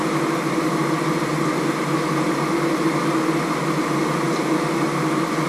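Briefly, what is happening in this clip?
Steady appliance hum with a faint hiss, even throughout.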